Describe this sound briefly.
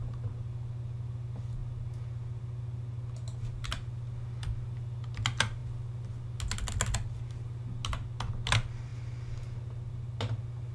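Computer keyboard typing in short, sparse bursts: single keystrokes and small clusters with pauses between, over a steady low hum.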